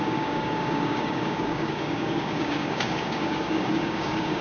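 Colchester Triumph 2000 centre lathe running at a low spindle speed: a steady hum and rattle of its geared headstock and feed gears, with a faint steady whine.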